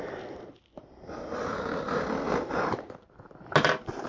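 A sealed cardboard shipping box being opened by hand: rustling and tearing of tape and packaging in two stretches, with a short, sharper rip or knock just before the end.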